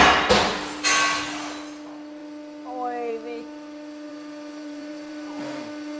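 Brass cylinder failing under a 150-ton hydraulic press: a sudden, very loud bang as it shears and a piece shoots out, followed within about a second by two more crashes with ringing as the flying piece breaks through window glass. The press's hydraulic pump hums steadily underneath.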